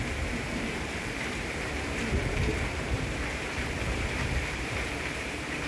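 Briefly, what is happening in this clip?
Heavy monsoon rain pouring steadily as a dense, even hiss.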